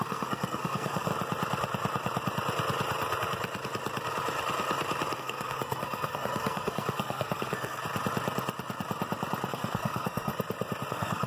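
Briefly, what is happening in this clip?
Gas-powered jumping jack tamping rammer running steadily, its foot pounding rapidly on a loose gravel base as it compacts it: a fast, continuous hammering over the engine.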